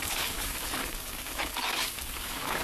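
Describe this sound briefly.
Mountain bike riding fast down a dirt trail: wind buffeting the camera microphone, with tyres crunching over dirt and dry fallen leaves and the bike knocking and rattling over bumps.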